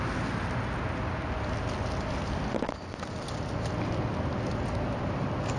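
Steady outdoor background noise, broken about two and a half seconds in by a brief cluster of loud knocks, with a faint steady hum in the second half.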